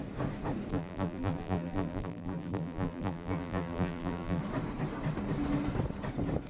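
Railway carriage wheels running over rail joints: a fast, steady clickety-clack, with a low hum from the moving train beneath it, heard through an open carriage window.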